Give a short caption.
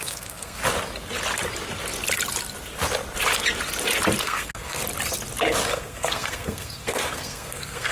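Gloved hands washing a heap of fresh red chillies in a basin of water, scooping and stirring so the water sloshes and splashes irregularly.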